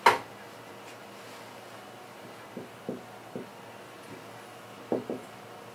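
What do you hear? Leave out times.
Dry-erase marker writing on a whiteboard.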